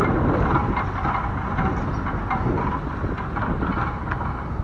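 Footsteps on a tarmac path at a steady walking pace, about two a second, over a steady low rumble.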